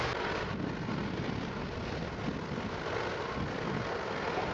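Plasser & Theurer 08-32 Unimat 4S track tamping machine's diesel engine running steadily. A hiss over the engine drops away about half a second in.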